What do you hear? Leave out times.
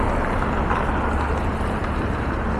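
Busy downtown street traffic.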